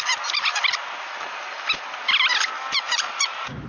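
Rapid clicking of keys on a compact tablet keyboard as a message is typed, with a brief lull about a second in. High, squeaky chirps sound along with the clicks.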